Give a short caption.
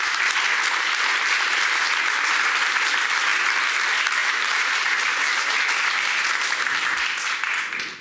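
Audience applauding.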